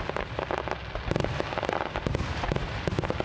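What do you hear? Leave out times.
Fireworks finale.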